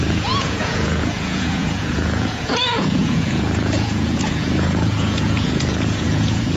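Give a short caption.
Cat purring steadily and faintly.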